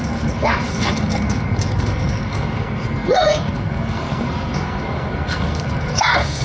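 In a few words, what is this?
dog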